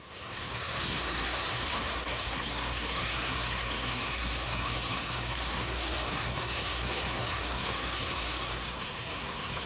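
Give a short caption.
Water trickling and splashing down a small natural-rock garden pond waterfall.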